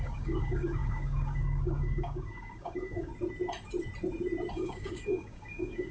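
Heavy low rumble of a container truck's diesel engine, which drops away a little under two and a half seconds in. Over it run a high beep repeating evenly about three times a second and irregular short lower blips.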